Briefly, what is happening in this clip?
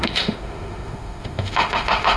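Plastic measuring spoon clicking against a plastic cup while latex paint is spooned out.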